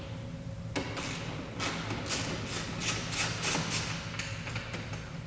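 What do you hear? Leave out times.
Short sharp clicks of a hand ratchet working the screws along the top of a car's front bumper.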